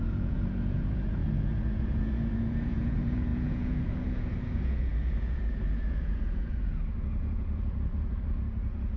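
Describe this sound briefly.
Motorcycle engine running at low town speed, heard from the rider's seat.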